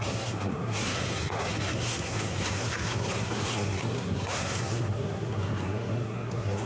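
Thin plastic bag crinkling and rustling in short bursts as it is handled, with a steady low hum underneath.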